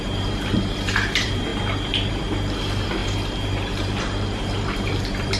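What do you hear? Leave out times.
Eating sounds: wet chewing of barbecued meat with scattered light clicks of a fork and knife on a plate, over a low steady hum.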